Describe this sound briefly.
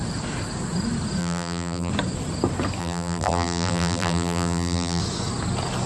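Hammer blows on old brick and mortar knocking bricks loose from a masonry column: a few scattered knocks.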